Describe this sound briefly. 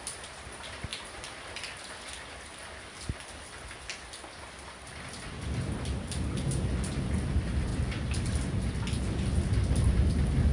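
Heavy rain falling steadily, with many sharp ticks of drops striking a close hard surface.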